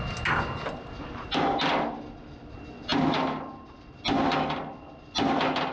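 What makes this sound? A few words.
hammer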